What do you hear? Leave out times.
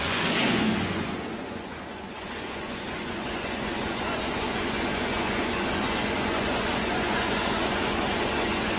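Freshly overhauled Mercedes-Benz OM442 LA turbocharged V8 diesel engine running on a test stand after its rebuild.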